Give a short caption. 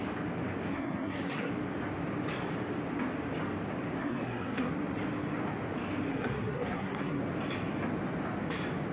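Cement bag packing machinery running: a loud, steady mechanical drone with a low hum, broken by frequent short clacks and knocks.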